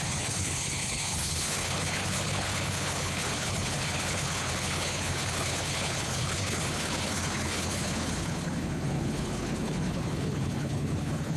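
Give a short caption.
A 1970 Chevelle SS's 396 cubic-inch big-block V8 idling steadily, freshly started after years parked.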